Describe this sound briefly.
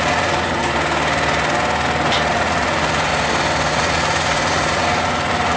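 Heavy lorry's diesel engine running steadily to drive a truck-mounted hydraulic loader crane, with a few faint knocks.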